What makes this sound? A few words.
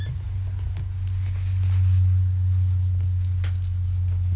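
kittens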